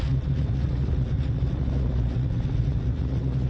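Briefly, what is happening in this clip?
Steady hum of a Yuneec Q500 4K quadcopter's propellers in flight, its pitch wavering slightly as the motors adjust.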